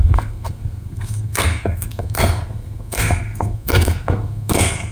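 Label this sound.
slime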